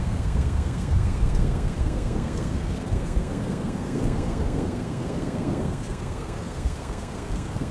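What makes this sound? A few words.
thunderstorm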